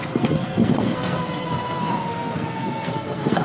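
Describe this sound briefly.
Golf cart climbing a steep concrete cart path: a steady motor whine that dips and rises slightly in pitch, over rattles and knocks from the cart body and wind on the microphone.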